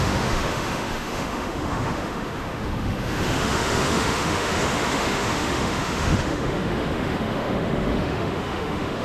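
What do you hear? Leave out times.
Small surf breaking and washing up a sandy beach.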